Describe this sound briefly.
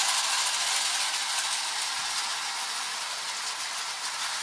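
Hornby O gauge tinplate model train running on tinplate track: a steady high metallic rattle of wheels and mechanism with rapid fine clicking.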